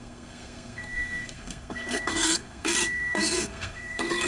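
A garlic clove rasped back and forth across a small metal hand grater, three scraping strokes about a second apart.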